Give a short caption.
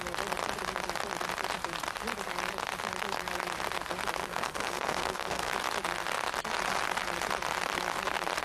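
Steady rain sound: an even hiss full of tiny crackles, with a faint voice underneath it, the masked affirmations of a subliminal track.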